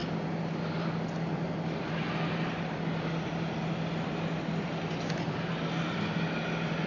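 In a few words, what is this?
robot arm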